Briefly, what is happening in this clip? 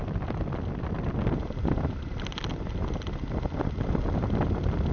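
Adventure motorcycle riding along a gravel track: wind buffeting the bike-mounted microphone over the rumble of the engine and the tyres on loose gravel, rising and falling unevenly.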